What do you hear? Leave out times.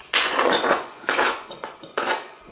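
A kitchen knife scraping chopped onion off a plastic cutting board into a bowl.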